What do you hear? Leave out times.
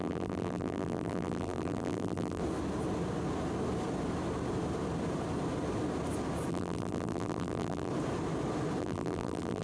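Steady cabin noise of an Airbus A320 in cruise.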